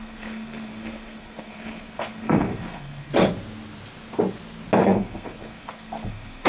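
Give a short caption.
Knocks and clunks of a homemade chipboard folding table being folded up.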